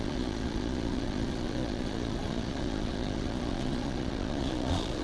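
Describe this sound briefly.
Fire engine's motor running steadily, driving the aerial ladder.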